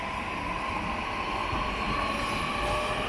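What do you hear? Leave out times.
Electric commuter train running on the tracks close by, its motors whining in several tones that slowly rise in pitch as it gathers speed, over a steady low rumble.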